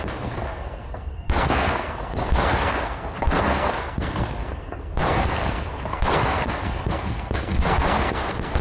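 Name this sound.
firework battery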